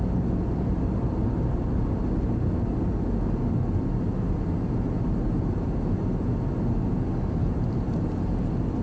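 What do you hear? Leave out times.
Steady low rumble of a moving car, heard from inside the cabin while driving.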